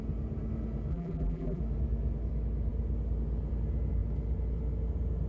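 Steady running noise of a Temsa Safari HD coach under way, heard from inside the passenger cabin: a low engine drone and road rumble.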